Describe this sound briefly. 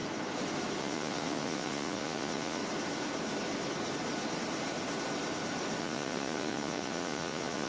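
Strecker paper sheeter running: a steady, loud mechanical din from the machine's rollers and drives.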